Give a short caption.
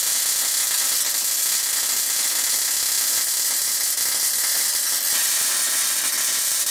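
MIG welding steel.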